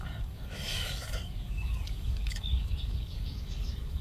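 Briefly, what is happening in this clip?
Small birds chirping over a steady low rumble.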